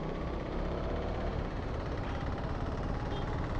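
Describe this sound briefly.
KTM Duke 390's single-cylinder engine running at steady road speed, heard from the rider's position with wind and road noise over the microphone.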